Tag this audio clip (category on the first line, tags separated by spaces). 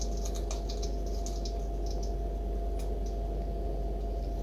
Sound effects > Other
poop shit toilet